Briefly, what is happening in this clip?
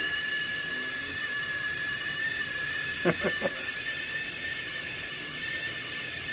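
Hoffmann stainless-steel whistling kettle at a full boil, its spout whistle giving a steady, faint high whistle; the whistle is weak and barely audible.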